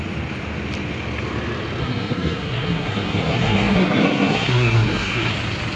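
Road traffic passing on a city street: a steady rush of tyres and engines, with one vehicle's engine passing loudest about three and a half to four and a half seconds in.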